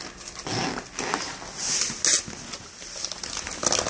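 Tissue paper rustling and crinkling as it is pulled by hand from a gift bag, in irregular bursts, loudest about two seconds in.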